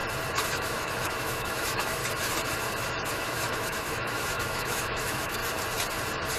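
Steady low hum and hiss of room noise, with faint rustling of cardboard being handled.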